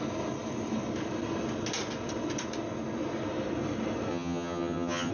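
Canister gas camping stove burner hissing steadily, with a few sharp metallic clicks and knocks from handling the stove and gas canister, a cluster about one and a half seconds in and one more near the end.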